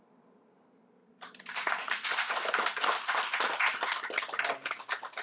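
Small audience clapping after a poem, a quick, dense run of claps starting about a second in and thinning to a few last claps near the end.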